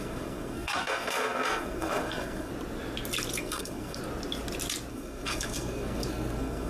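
Open metal tuna can being tapped and shaken over a slow cooker crock to knock the tuna out: a quick cluster of clicks and knocks about half a second in, then scattered taps.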